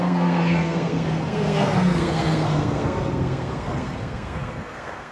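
A passing engine: a low steady hum that slides slightly down in pitch and fades over the last couple of seconds, over the steady rush of road traffic.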